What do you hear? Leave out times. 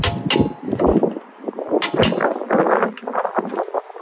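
Click-type torque wrench re-checking wheel bolts: the socket clanks onto the bolts and the wrench gives several sharp metallic clicks as it reaches its set torque.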